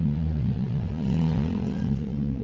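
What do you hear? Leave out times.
A motor vehicle passing by.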